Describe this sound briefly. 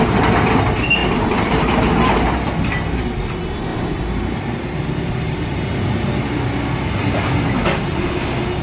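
Diesel engine of a crawler excavator running, with a pitch that rises and falls now and then, and scattered short clicks.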